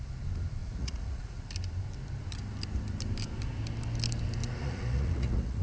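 Low rumble of wind on the microphone, with sharp clicks and light metallic rattles as a fishing rod and spinning reel are handled. A steady low hum comes in about halfway through.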